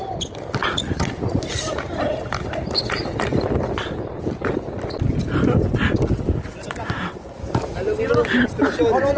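Players' voices on the court, with scattered irregular thuds of a basketball bouncing and footsteps on concrete.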